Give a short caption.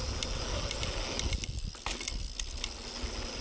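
Yeti SB6 mountain bike descending a dirt trail at speed: a steady low rumble of tyres on packed dirt, with scattered clicks and rattles from the bike. The rumble drops away briefly a few times.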